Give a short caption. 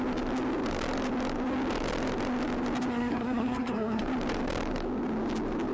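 Loud, steady riding noise of a moving vehicle: an even hum with irregular clicks and rattles over it.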